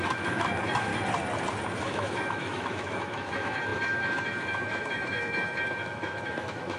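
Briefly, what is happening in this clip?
Hooves of galloping horse-drawn fire engines and their wheels clattering over cobblestones in a steady rumbling din, with voices in the background.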